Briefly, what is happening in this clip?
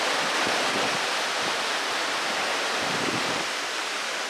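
Small waves breaking and washing up a sandy beach.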